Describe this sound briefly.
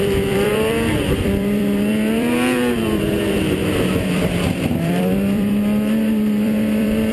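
Ski-Doo XP 600 SDI two-stroke snowmobile engine, fitted with an aftermarket Dynoport pipe and Big Core Barker exhaust, running down a trail. Its pitch drops and climbs back several times as the throttle is eased and reopened.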